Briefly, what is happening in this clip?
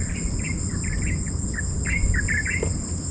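Insects calling steadily at a high pitch.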